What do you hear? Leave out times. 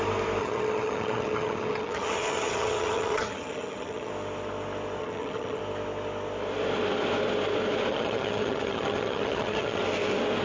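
TIG welding on a steel tube frame: the arc's steady buzz and hiss in several stretches.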